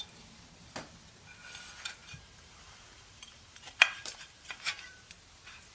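Light metallic clinks and taps as a thin tin cake mould is peeled off a baked cake and handled over a pewter plate. A few separate clinks, two of them ringing briefly, the loudest a sharp clink about four seconds in.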